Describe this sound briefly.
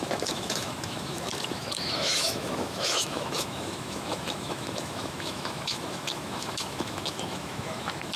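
People eating by hand from metal plates: chewing.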